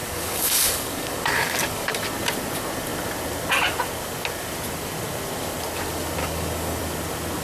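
A few light metal clicks and taps from a hand-held buckshot mold being handled and filled at the spout of a lead-melting pot, about five sharp ticks in the first half, over a faint steady low hum.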